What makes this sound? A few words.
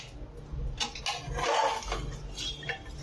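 ladle and pot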